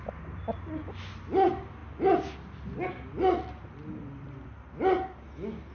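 Young Light Brahma roosters clucking: short, low calls repeated about seven times at uneven intervals.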